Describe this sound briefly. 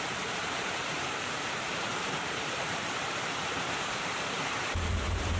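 Water rushing down a small creek and waterfall, a steady hiss.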